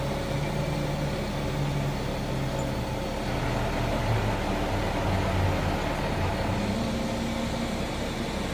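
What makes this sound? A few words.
crane engine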